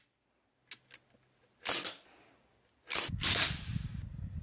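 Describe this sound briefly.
Sig Sauer MPX .177 semi-automatic pellet rifle, running on high-pressure air, firing a long string of shots.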